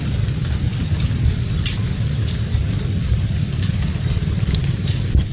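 Steady patter of rain falling on a waterlogged field and foliage, with a few scattered drip ticks. One short, loud thump comes near the end.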